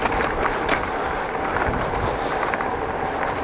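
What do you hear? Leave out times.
Bicycle rolling over a brick-paved street: a steady rumble of the tyres on the pavers with scattered light clicks and rattles.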